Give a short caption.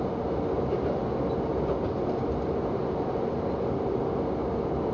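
Diesel railcar of the Tsugaru Railway running steadily at speed, heard from inside the passenger cabin: a constant drone of engine and wheels on rails.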